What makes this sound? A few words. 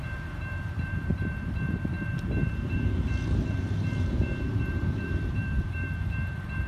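train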